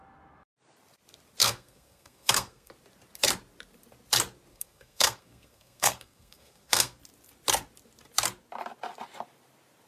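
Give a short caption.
Thick slime squeezed and kneaded by hand, with soft sticky crackles and small clicks.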